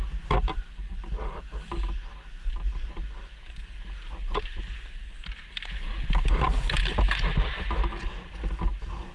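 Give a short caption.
Hockey skate blades scraping and hissing on the ice, louder in a few longer pushes, broken by several sharp knocks of stick, puck or goalie pads, heard close up from a helmet-mounted camera with a low rumble underneath.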